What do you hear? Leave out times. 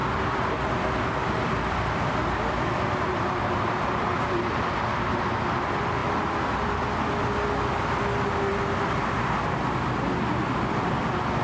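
Jet airliner engines running with a loud, steady roar, as a large twin-jet passes low over the runway.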